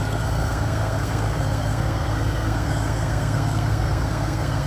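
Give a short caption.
Rice combine harvester's 270-horsepower Hino diesel engine running steadily under load while the machine cuts and threshes rice.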